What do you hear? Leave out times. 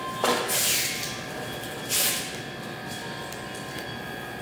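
A scraper drawn across a stone worktop, shaving chocolate into ruffled fans.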